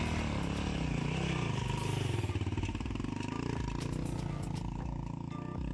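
Dirt bike engine running and revving, the revs rising and falling.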